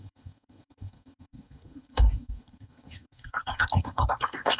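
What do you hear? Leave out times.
Mirin and sake poured from bottles into a plastic measuring jug and a pan, gurgling and splashing in several separate pours.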